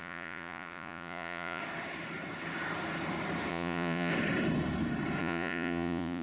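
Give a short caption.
Bombardier Talent 643 diesel multiple unit running under power as it approaches, its engine drone growing louder.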